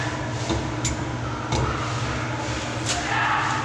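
A few light clicks and a brief rubbing sound as a hand handles the brass drain fitting under a washbasin, over a steady low hum.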